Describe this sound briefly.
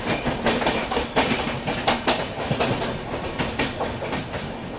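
Coach wheels of a fast-running Duronto Express clattering rapidly over rail joints and points, heard from the coach doorway.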